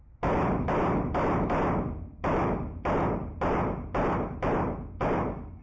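CZ 75 Shadow pistol firing a string of ten shots, about two a second, with a slightly longer break after the fourth shot. Each shot is very loud and rings out briefly in the echo of an indoor range.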